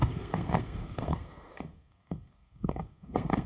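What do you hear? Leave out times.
Beagle puppy gnawing a pork bone.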